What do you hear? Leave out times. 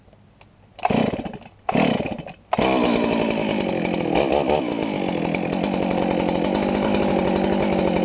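Gas chainsaw: two short bursts.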